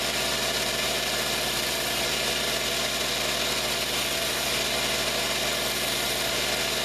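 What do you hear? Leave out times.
Craftsman bench belt sander running steadily while narrow leather strips are held against the moving belt.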